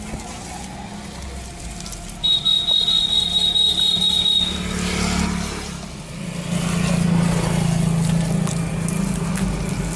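A motor vehicle's engine running steadily, growing louder in the second half as if passing close. A high-pitched steady tone, like a horn or alarm, sounds for about two seconds a few seconds in.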